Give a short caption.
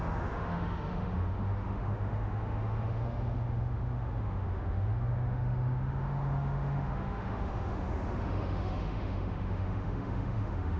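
Car driving along a city street: steady road and engine noise, with the engine's pitch rising and falling as it speeds up and slows.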